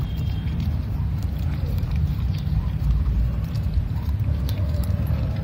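Puppy licking and chewing a piece of sour grapefruit, a scattering of short wet clicks and smacks over a steady low rumble.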